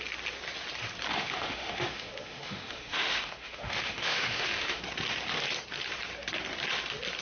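Foil and plastic candy wrappers crinkling and rustling as small hands rummage through a bowl of wrapped chocolates, in irregular crackles with a louder one about two and a half seconds in.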